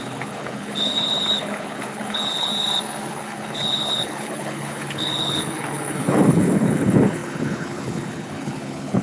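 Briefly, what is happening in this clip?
A whistle blown in short, shrill blasts.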